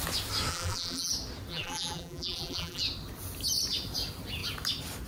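Small birds chirping: a scattered run of short, high calls over a faint outdoor background.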